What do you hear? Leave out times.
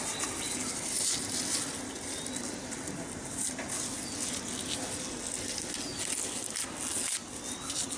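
Hands peeling the dry, papery skin off an onion: scattered crackles and sharp clicks of skin tearing and being handled, over a steady low hum.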